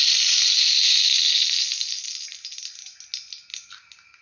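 Ghee sizzling as it melts in a hot uruli, with scattered crackles. The sizzle is loudest at first and dies away over the next few seconds.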